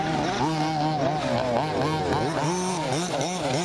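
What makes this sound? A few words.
RC car engine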